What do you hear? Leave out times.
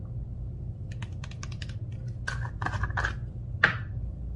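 Slime with mini balls mixed into it being squished and mixed, giving irregular crackling, popping clicks and squelches, over a low steady hum.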